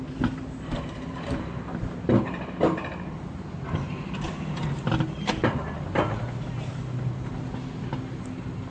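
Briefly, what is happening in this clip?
Alpine coaster sled running along its steel rails.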